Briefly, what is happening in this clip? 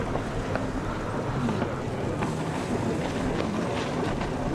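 Racing jet ski engines out on the sea, heard under wind buffeting the microphone.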